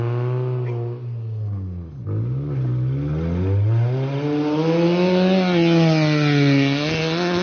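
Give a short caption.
Rally car engine revving hard on a dirt stage, its pitch climbing and dropping through gear changes.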